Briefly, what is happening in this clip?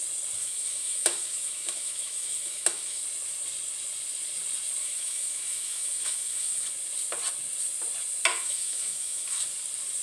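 Ground chuck frying in a pan with a steady sizzle, nearly cooked through, while a utensil knocks and scrapes against the pan as the meat is stirred.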